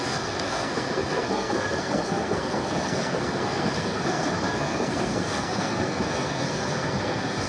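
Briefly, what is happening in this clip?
Engineering train of ballast wagons hauled by a Class 66 diesel locomotive passing at speed.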